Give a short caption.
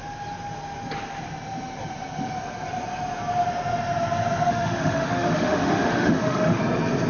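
Appenzeller Bahnen electric railcar pulling into the station: a whine from its drive falls slowly in pitch as it slows, while the running noise of the train grows steadily louder as it comes past close by.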